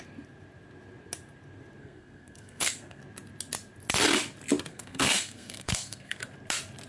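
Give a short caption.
Roll of clear packing tape: a fingernail picking at the tape end with a few light clicks.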